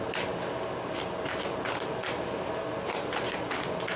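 A tarot deck being shuffled softly: scattered faint clicks and flicks of cards, a couple a second.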